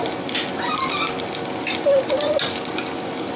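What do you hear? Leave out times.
A metal spoon scraping and clinking in a stainless steel pan as rice is stirred, with a light sizzle from the pan.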